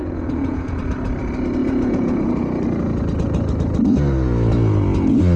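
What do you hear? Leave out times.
TM 250EN two-stroke enduro motorcycle engine being ridden, its pitch rising and falling again and again as the throttle is opened and closed and the gears change, with steadier running in between.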